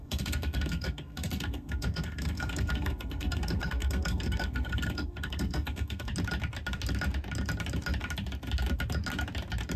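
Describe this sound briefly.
Typing on a Keychron mechanical keyboard: a fast, steady run of keystroke clacks.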